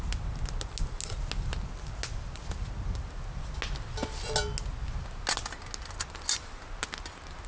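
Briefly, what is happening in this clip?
Stainless-steel camp cookware (an MSR Alpine Stowaway pot and a Tatonka kettle) being handled: irregular metallic clicks and clinks of lids, bail handles and nested pots, a few sharper knocks among them, over a steady low rumble.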